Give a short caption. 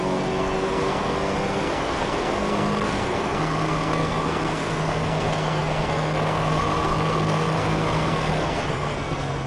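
Datsun 510's 1.6-litre four-cylinder engine heard from inside the cabin, driven hard at speed, with wind and road noise.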